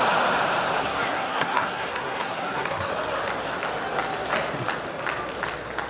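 Large audience applauding, loudest at the start and slowly dying away.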